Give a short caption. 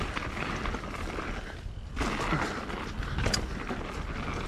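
Mountain bike riding down a dirt trail: a steady low rumble of wind on the microphone under the hiss of tyres on dirt and rapid clicks and knocks of the bike rattling over bumps.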